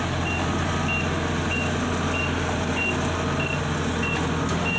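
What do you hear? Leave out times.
Kubota combine harvester diesel engines running and being revved, their pitch rising and falling several times.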